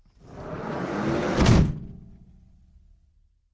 Sound effects > Vehicles
Ford 115 T350 - Side door sliding shut (from interrior)
Subject : Recording a Ford Transit 115 T350 from 2003, a Diesel model. Date YMD : 2025 August 08 Around 19h30 Location : Albi 81000 Tarn Occitanie France. Weather : Sunny, hot and a bit windy Processing : Trimmed and normalised in Audacity. Notes : Thanks to OMAT for helping me to record and their time.
T350, 2003-model, SM57, August, 2003, FR-AV2, Single-mic-mono, 115, Tascam, Ford, Van, Mono, Old, A2WS, France, 2025, Vehicle, Ford-Transit